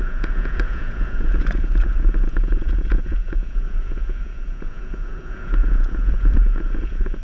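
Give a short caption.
Mountain bike descending dirt singletrack: wind buffeting the camera's microphone in surging gusts, over tyre noise on the dirt and scattered knocks and rattles from the bike over bumps.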